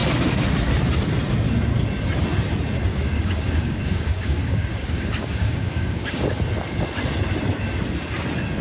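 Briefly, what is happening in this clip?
Double-stack intermodal train rolling slowly past: a steady rumble of wheels on rail with clicks over the rail joints.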